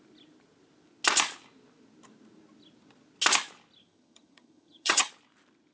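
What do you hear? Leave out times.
Pneumatic brad nailer driving 1.5-inch brads into OSB. It fires six sharp shots.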